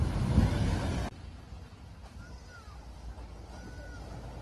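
A car ploughing through a flooded ford, its wheels throwing up a loud spray of water, which cuts off abruptly about a second in. After that a much quieter low rumble of a car wading slowly through shallower floodwater, with a few faint short whistle-like sounds.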